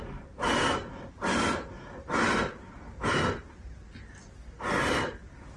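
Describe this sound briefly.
A person blowing short puffs of air by mouth onto wet pouring paint to push it across the canvas toward the edge.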